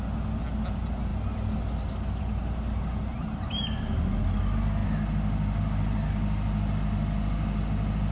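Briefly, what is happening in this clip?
Lifeboat launch tractor's diesel engine running steadily as it moves the lifeboat on its trolley.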